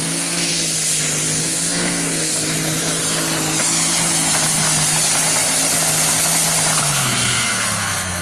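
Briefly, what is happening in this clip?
Pulling tractor's engine running flat out under the load of the weight-transfer sled.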